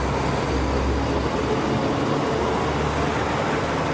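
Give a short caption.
KiHa 66 series diesel railcar passing close by, its diesel engine droning low along with the running noise of the train.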